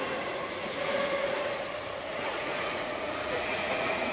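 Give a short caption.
Seibu 6000-series electric train running, its traction motors whining in a tone that climbs slowly in pitch as it gathers speed, over steady wheel-and-rail noise with brief hissing swells.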